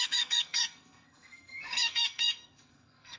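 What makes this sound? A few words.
parakeet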